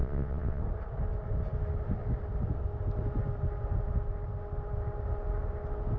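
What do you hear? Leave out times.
Motorcycle engine running steadily at cruising speed.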